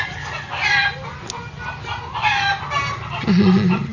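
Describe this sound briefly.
Newborn puppies squeaking and whimpering as they nurse.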